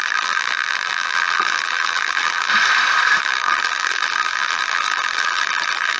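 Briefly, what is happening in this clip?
Underwater ambience heard through a waterproof camera housing: a steady hiss with scattered faint clicks and crackles.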